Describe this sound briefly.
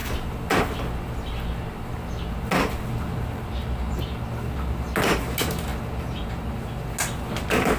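Irregular sharp clicks and taps of hand tools working electrical wire, about a dozen spread out, with a low steady hum underneath: the wire is being stripped for connecting to the lamp's terminal.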